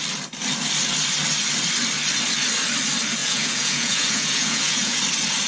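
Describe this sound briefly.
Silicon carbide sharpening stone being ground back and forth on a glass plate with loose coarse silicon carbide grit and water: a continuous gritty rasping.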